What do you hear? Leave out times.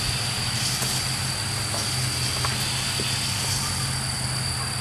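Steady high drone of insects over a low steady hum.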